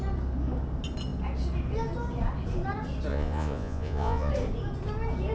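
Indistinct voices talking, with a brief clink of a metal spoon against a porcelain tea-tasting cup about a second in, over a low steady hum.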